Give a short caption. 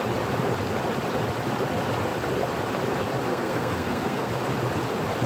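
Water of a small rocky stream pouring over a low rock ledge into a pool, a steady rushing and splashing that does not change.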